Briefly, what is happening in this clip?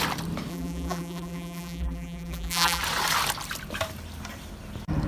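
Water poured from a scoop into a steel basin, splashing and sloshing.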